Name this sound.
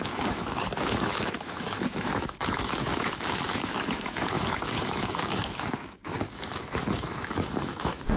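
paper packaging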